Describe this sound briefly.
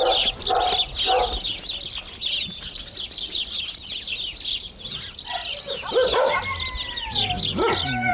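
A flock of small birds chirping, with dogs barking in repeated bursts.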